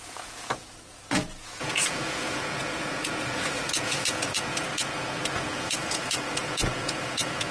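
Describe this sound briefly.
Camping gear clattering and knocking as it is handled.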